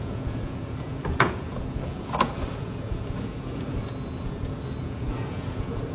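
Onions, peppers and tomatoes sizzling steadily in a sauté pan, with two sharp knocks of a chef's knife on a plastic cutting board, about a second in and again a second later.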